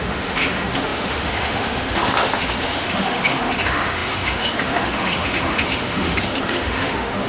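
Sliced onions deep-frying in a pan of hot oil, just added as a first small batch: a steady bubbling sizzle with scattered crackles and pops.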